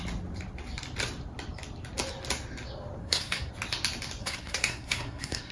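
Origami paper crinkling and crackling as it is folded and creased by hand: a faint, irregular run of crisp little clicks, thickest in the middle.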